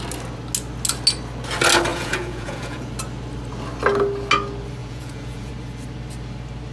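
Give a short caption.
Metal parts and hand tools being handled: a brief rustle, a few light ticks.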